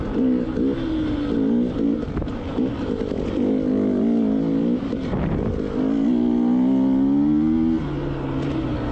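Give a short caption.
Two-stroke enduro motorcycle engine revving hard and unevenly, its pitch climbing and falling again and again as the throttle is opened and shut.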